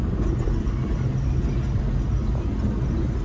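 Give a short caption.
A Suzuki pickup's engine running with road noise, heard from inside the cab while it drives.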